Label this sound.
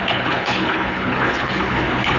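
cutlery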